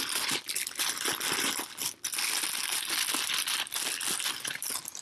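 Clear plastic packaging bag crinkling as it is handled, in a dense run of crackly rustles with a short break about two seconds in.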